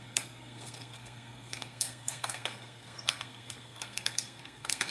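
Small clear plastic parts bag being handled and opened: a run of light, irregular clicks and crinkles, with small plastic and metal parts clicking inside it.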